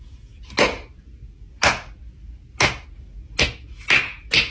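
Slow hand clapping: single sharp claps about a second apart that come quicker and quicker, six in all, building toward applause at the end of a presentation.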